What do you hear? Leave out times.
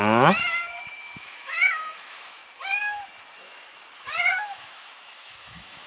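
A domestic cat meowing over and over.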